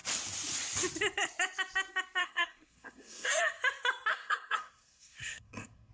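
A paper bag crinkles briefly, then a person laughs in two quick runs of high-pitched "ha-ha-ha" bursts as a cat plays in the bag.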